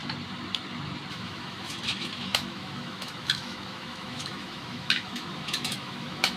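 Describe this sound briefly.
Eggs being cracked on a stainless steel bowl and dropped in.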